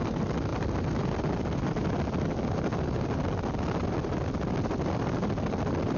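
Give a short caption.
Helicopter in flight heard from inside the cabin: a steady, loud low drone of engine and rotor with a rush of wind noise on the microphone.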